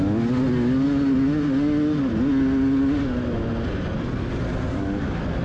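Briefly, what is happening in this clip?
Off-road dirt bike engine heard from onboard, its revs climbing and dropping repeatedly as the rider works the throttle and shifts while racing over dirt.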